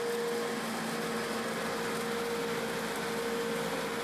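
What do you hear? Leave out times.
Olive oil mill machinery running: a steady electric-motor hum with a whine.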